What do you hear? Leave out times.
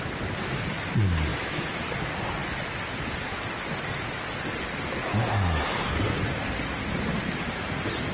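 Steady rain, an even hiss of drops on a surface, as a cozy cabin ambience bed. A few brief low sounds stand out above it.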